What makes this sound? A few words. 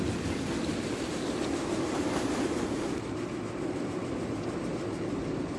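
rain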